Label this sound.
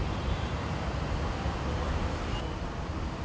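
traffic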